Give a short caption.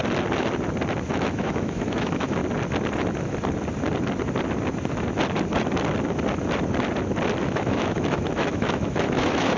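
Wind buffeting the microphone of a camera mounted on a moving motorcycle, a dense rushing roar over the bike's running noise.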